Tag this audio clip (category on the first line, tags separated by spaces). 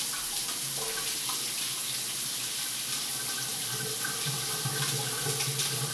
Sound effects > Objects / House appliances
turn-on turn-off drop drops Phone-recording big rain drip drips run shower